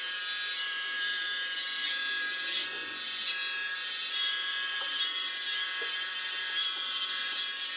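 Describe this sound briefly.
Corded electric pet clipper running with a steady high buzz while trimming a Welsh terrier's coat.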